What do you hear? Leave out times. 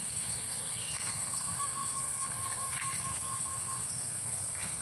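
Outdoor rural ambience: insects droning steadily at a high pitch while birds chirp.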